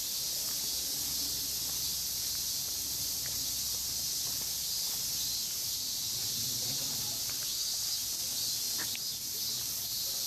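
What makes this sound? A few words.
cicadas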